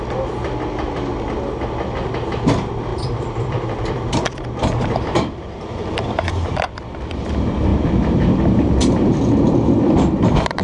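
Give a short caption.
San Francisco cable car running on its rails.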